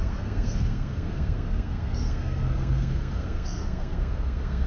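City street ambience: a steady low rumble of traffic and passers-by, with a few short, high chirps that drop in pitch, spaced irregularly.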